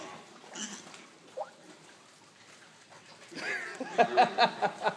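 Pigs feeding on chicken carcasses on a dirt floor, rooting and chewing, with a short rising squeal-like call about one and a half seconds in. About three and a half seconds in, a louder run of quick, pitched vocal sounds starts, several a second.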